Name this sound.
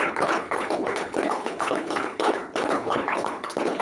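tapping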